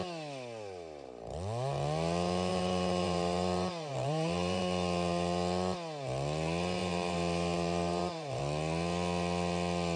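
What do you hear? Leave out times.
Stihl MS 381 two-stroke chainsaw running at high revs while ripping a log lengthwise into boards.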